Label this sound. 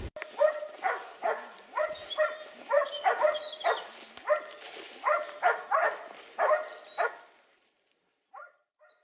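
dog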